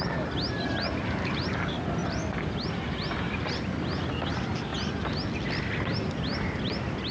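A small bird repeating a short, high chirp over and over, about two to three a second, over faint outdoor background noise.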